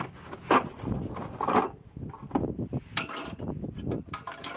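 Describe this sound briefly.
Hands handling a cardboard box and a silicone muffin mould, with a rustling scrape and a run of irregular knocks and clicks as the mould is upended onto a cardboard tray and pressed to release cast orgonite resin pieces.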